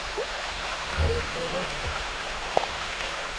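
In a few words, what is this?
running water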